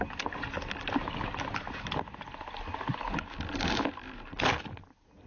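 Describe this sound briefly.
Muffled underwater noise picked up by a waterproof camera's microphone while a snorkelling spearfisher swims.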